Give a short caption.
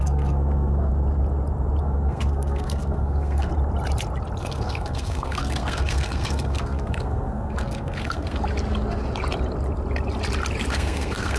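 Cocker spaniel wading in shallow river water: small splashes and trickling as its legs move through the water, with many short ticks throughout.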